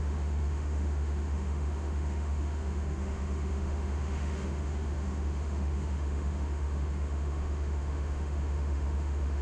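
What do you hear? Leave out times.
Steady engine and road drone heard from inside a moving vehicle's cabin, a deep even rumble that holds level throughout.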